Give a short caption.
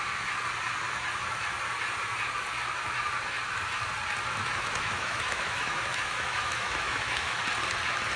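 Roco model passenger coaches rolling on the track, a steady rolling noise of metal wheels on rails.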